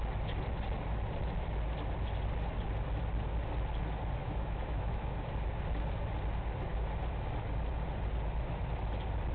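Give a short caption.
Heavy truck's diesel engine and road noise heard from inside the cab while cruising at highway speed: a steady, loud, low rumble that does not change.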